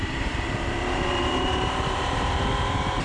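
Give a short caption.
KTM 790 Adventure's parallel-twin engine running under way, its pitch rising and falling with the throttle and jumping at gear changes, over a heavy low rumble of wind on the microphone.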